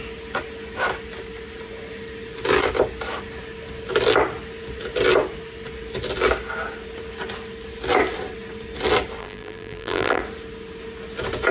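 A knife chopping an onion on a wooden cutting board: about ten sharp knocks at uneven spacing, roughly one every second or so.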